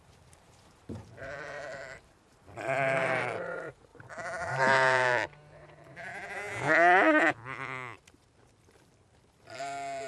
Kentmere, Cumbria, UK - Amy Black's Rough Fell sheep
This is a recording of Amy Black's Rough Fell sheep. These are just the yowes; the recording was made in Winter, when the tups (rams) are separated from the yowes, (ewes) to make sure that lambing doesn't go on late into the summer. These Rough Fell sheep are a prize-winning flock and so very friendly and used to having a lot of human handling. In the recording you can faintly hear Margaret Black talking to the sheep; she is Amy's mother. Margaret's mother before her (Clara Black) was also a shepherd. She is retired now, (as much as any Cumbrian farmer is ever "retired") but still a massive fan of the Rough Fell breed. We took hay up to these sheep on a quad bike, which is why they came up so close to us, and which is what you can hear them all munching.
10 January 2012